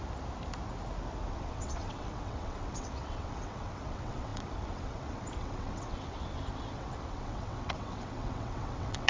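Outdoor ambience: a steady low background rumble with scattered short, high bird chirps and tweets, and one sharp click near the end.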